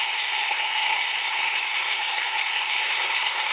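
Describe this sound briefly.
Dremel rotary tool running steadily with a number 69 drill bit, drilling small spike holes into wooden ties.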